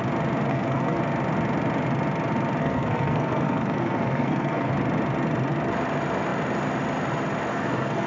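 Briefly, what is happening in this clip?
Helicopter engine and rotor noise heard inside the cockpit in flight: a loud, steady drone with a few faint steady whines over it.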